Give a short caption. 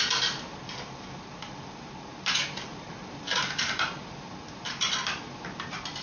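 Pliers gripping and bending the cut flap of a thin ribbed tin can: sharp metallic clicks and crinkling of the sheet metal.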